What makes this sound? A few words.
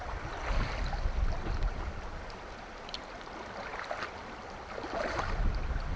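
stream water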